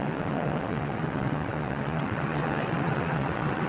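Steady noise of car engines running and cars rolling past at low speed, an even rumble with no single event standing out.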